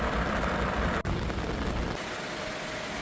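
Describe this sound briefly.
Rain and floodwater noise with a motor vehicle engine running under it, changing abruptly several times.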